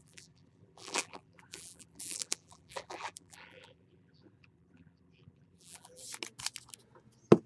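Trading cards and their plastic wrappers and sleeves being handled, making crinkling rustles, then a few sharp knocks on the tabletop near the end.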